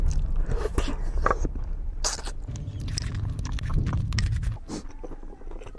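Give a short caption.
Close-miked chewing and biting of cooked pig's feet and rice, with many short wet clicks and smacks.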